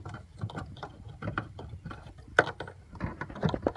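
Irregular plastic clicks and knocks from a wiring harness connector and cables being handled behind a car's rear light assembly, with one sharp click about two and a half seconds in.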